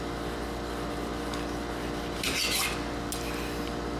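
Chef's knife cutting through raw geoduck meat on a cutting board: one short scraping stroke of the blade against the board about halfway through, then a single sharp tap of the blade on the board.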